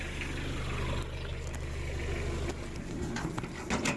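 Small pickup truck's engine idling steadily, then knocks and clatter about three seconds in as someone climbs up into its metal cargo bed.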